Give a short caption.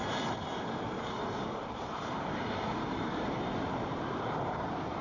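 Airbus A330-300's twin Rolls-Royce Trent 700 turbofans at takeoff thrust as the airliner lifts off and climbs away.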